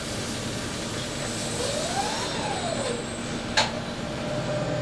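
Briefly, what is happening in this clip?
Factory machinery running.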